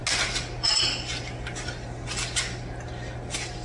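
Light clinks and knocks of a dish and cutlery being handled on a kitchen counter, a few separate strokes with the clearest about a second in, over a steady low hum.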